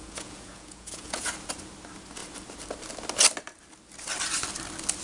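Paperboard gift box being lifted out of a cardboard shipping carton and handled: light taps and scrapes of cardboard, a sharp knock about three seconds in, then a stretch of rustling.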